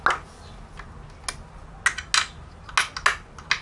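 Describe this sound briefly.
Small metal clicks and clinks of a hex key and bolt being worked into the metal corner bracket of a wooden stool.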